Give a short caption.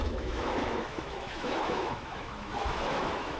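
Wind buffeting the microphone and waves washing against the shore, swelling and falling in gusts.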